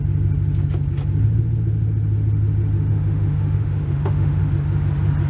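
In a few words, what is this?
truck engine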